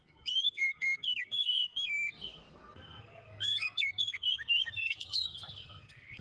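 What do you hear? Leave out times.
Oriental magpie-robin singing in repeated bursts of fast, sweeping whistled notes.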